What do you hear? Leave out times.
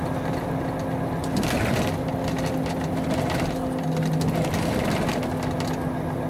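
Volvo FH truck's diesel engine running steadily while driving, heard from inside the cab, with a few brief knocks from the cab or load.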